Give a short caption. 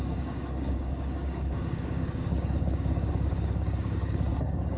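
Cummins ISL diesel engine of a 2005 New Flyer D35LF transit bus running with a steady low drone, heard from aboard the bus.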